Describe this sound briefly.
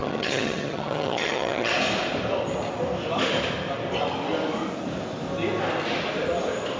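Metal weight plates on a plate-loaded press machine clinking several times as the arms move through repetitions, over a steady din of indistinct voices in a large gym room.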